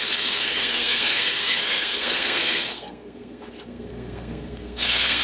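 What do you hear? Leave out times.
Abrasive blast cabinet nozzle blasting aluminium oxide grit at about 80 PSI against a PVD-coated gun part, stripping the hard coating.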